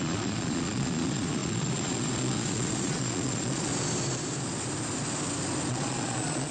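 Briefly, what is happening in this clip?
Three Isotov TV2-117 helicopter turboshaft engines on a modified pulling tractor, howling at full power with a steady high whine.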